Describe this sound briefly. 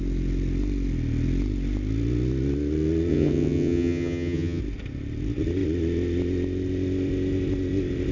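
Suzuki GSX-R sport bike's inline-four engine, heard from the rider's seat.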